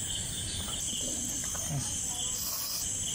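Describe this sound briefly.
Night insects chirping steadily in a high-pitched trill, with a few faint clicks over it.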